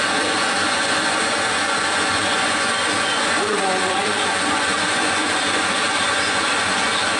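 Gas burner running with a steady, even rushing noise under a plate-steel wok, heating the bare steel to burn off its coating at the start of seasoning. A faint voice comes in briefly about halfway through.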